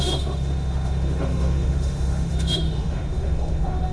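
Road traffic of motorcycles, scooters and cars, with a steady low engine rumble. Two brief high-pitched beeps come about a quarter second in and again near three seconds.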